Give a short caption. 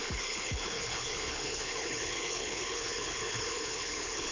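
Electric hand mixer running steadily, its beaters whipping cheesecake filling in a stainless steel bowl.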